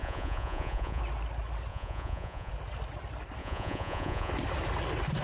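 Outdoor ambience: a steady low rumble with a soft hiss, and a few dull thumps near the end.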